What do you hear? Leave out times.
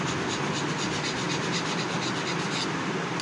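Knife blade drawing slits through rolled paratha dough, its tip scratching on the marble worktop in a quick run of fine scrapes.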